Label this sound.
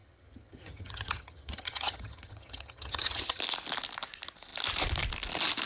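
card pack wrapper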